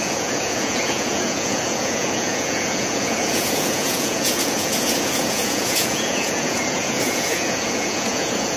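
Steady high insect chirring over a constant outdoor hiss, with one sharp click about five and a half seconds in.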